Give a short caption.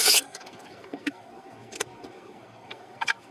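Metal lathe running with a steady hum.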